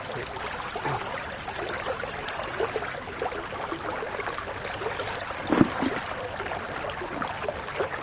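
Shallow stream running over rocks: a steady babble of flowing water. A brief thump stands out about five and a half seconds in.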